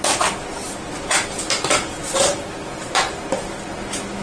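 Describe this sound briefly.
Irregular light clicks and taps of hands fitting a laptop's bottom cover and its screws, small metal and plastic parts knocking and snapping.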